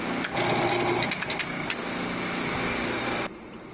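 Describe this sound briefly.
Electric donut-filling machine running with a steady hum and whine, with a few clicks as its twin nozzles pump strawberry filling into donuts.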